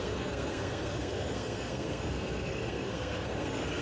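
Steady low rumbling background noise that stays even throughout, with no distinct events.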